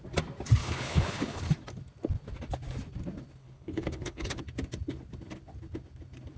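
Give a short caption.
Hand screwdriver driving screws back into the side of an LG washer's sheet-metal cabinet: faint scattered metal clicks and scraping.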